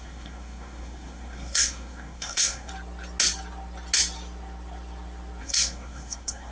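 Five sharp, hard clacks at uneven intervals, like hard objects knocked or set down on a hard surface, followed by a couple of faint ticks near the end.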